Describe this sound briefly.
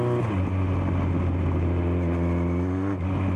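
Kawasaki Z900's inline-four through an SC-Project S1 GP slip-on exhaust, ridden hard. The engine note climbs in pitch through each gear and drops sharply at every shift, over and over, with a few stretches where it falls away as the throttle closes.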